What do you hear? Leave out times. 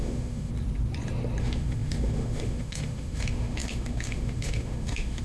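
Small bit screwdriver driving a screw into a folding knife's titanium frame: faint scattered clicks and light metal ticks as the bit seats and turns.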